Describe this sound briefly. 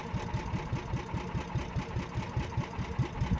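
Small boat's gasoline engine running with an even, rapid chug.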